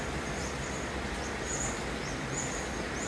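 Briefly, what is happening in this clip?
Outdoor ambience.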